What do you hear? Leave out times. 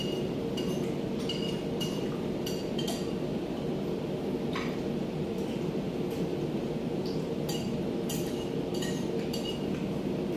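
Cutlery clinking and tapping against plates while eating: many light, separate clinks, some ringing briefly. Underneath runs a steady low machinery hum.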